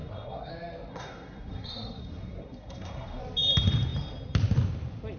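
Basketball bounced twice on a hardwood gym floor, heavy thuds about three and a half and four and a half seconds in that echo in the large hall.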